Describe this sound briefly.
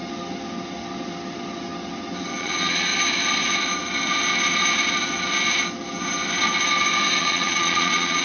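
Bench grinder running steadily while a steel blade is pressed against the spinning wheel in two long grinding passes, throwing sparks; each pass adds a loud, bright grinding hiss over the motor's steady hum.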